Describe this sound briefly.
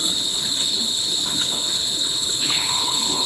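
Steady, high-pitched chorus of night insects.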